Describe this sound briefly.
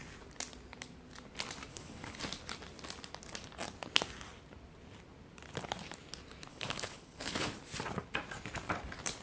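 Thin clear plastic packaging crinkling and tearing as it is pulled off and handled, along with rustling paper.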